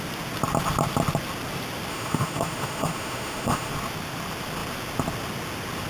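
A handful of irregular sharp clicks and knocks, bunched in the first four seconds with one more later, over a steady hiss.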